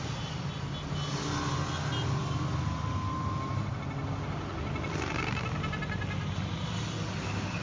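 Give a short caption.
Motorcycles and cars passing on a motorway: a steady engine drone with tyre rush that swells several times as vehicles go by, and engine notes that slide in pitch as they pass.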